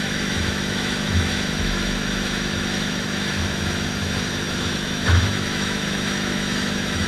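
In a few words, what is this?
machine hum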